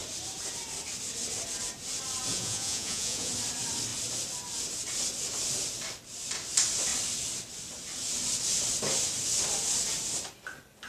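Whiteboard eraser scrubbing back and forth across a whiteboard, wiping off marker writing, with a couple of short breaks; the rubbing stops about ten and a half seconds in.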